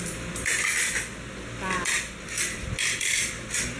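Cutlery clinking and scraping against plates and glasses as people eat, several separate clinks spread through the moment.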